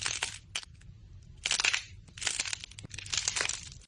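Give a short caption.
Hands squishing and squeezing slime, giving runs of crunchy crackling and popping clicks; in the first part the slime is mixed with foam beads.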